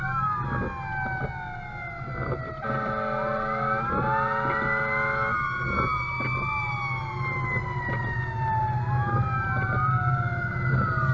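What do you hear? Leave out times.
Fire engine siren wailing in slow rising and falling sweeps, with two long steady horn blasts.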